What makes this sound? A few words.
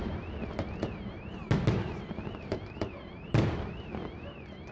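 fireworks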